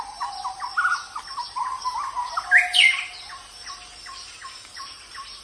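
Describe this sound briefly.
Wild birds chirping and calling in short gliding phrases over a steady, fast-pulsing background.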